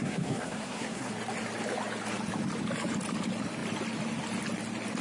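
Shallow water lapping and trickling among shoreline rocks, a steady wash with small irregular splashes, over a steady low hum.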